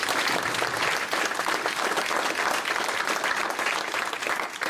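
Audience applauding: a steady round of many people clapping that tails off at the very end.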